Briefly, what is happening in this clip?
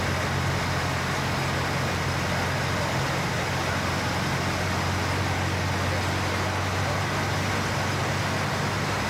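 Light seaplane's piston engine and propeller running steadily with a deep hum, heard from the cockpit over a continuous rush of wind.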